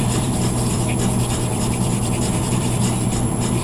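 Toothpick stirring tinted epoxy resin on paper: soft, continuous scratchy rubbing, with a steady low hum underneath.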